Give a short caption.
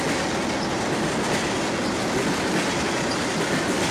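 Freight train of tank cars rolling past, loud and steady, its steel wheels running over the rails with a continuous clatter.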